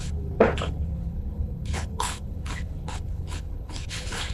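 Close-up mouth sounds of a person eating by hand: short wet chewing and lip-smacking clicks, irregular, two or three a second, with one brief louder sound about half a second in.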